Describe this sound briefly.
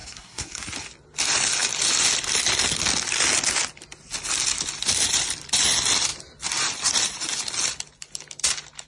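Tissue paper in a shoe box being handled and unfolded by hand.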